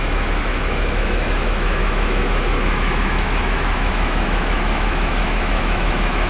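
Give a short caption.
Large diesel bus engine idling steadily, a constant low hum with even mechanical noise over it.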